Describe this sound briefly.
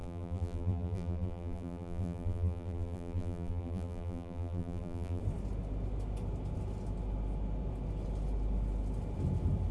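Steady low rumble inside the passenger cabin of an E3-series Shinkansen carriage, rising and falling gently in loudness.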